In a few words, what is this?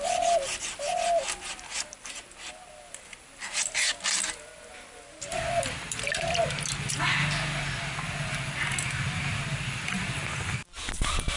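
grinding stone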